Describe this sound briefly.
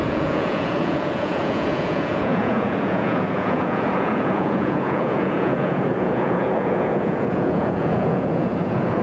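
Boeing 747 jet engines at taxi power.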